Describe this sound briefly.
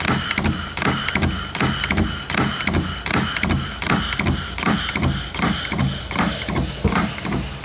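Stuart model beam steam engine running at a steady speed, ticking in an even rhythm of sharp clicks.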